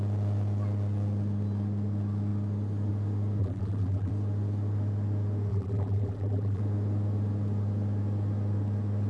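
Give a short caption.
Cabin drone of a Bombardier Dash 8 Q400's turboprop engines and six-bladed propellers in the climb after takeoff.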